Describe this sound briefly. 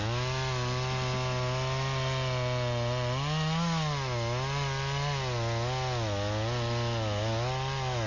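Two-stroke chainsaw cutting wood under load, its engine pitch repeatedly sagging as the chain bites and rising again as it frees up.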